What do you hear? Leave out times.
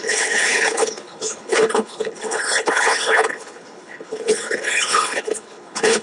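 Scissors trimming excess monofilament polyester screen mesh from a wooden frame: irregular runs of snipping and scraping, with short gaps between cuts.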